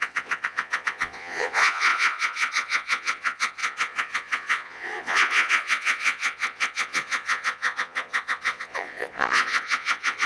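A man laughing hard, a high-pitched run of rapid "ha-ha-ha" pulses about seven a second. He takes a gasping breath about 1.5 s in, again near the middle and once more near the end, then goes straight back into it.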